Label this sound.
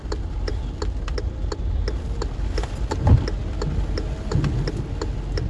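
car indicator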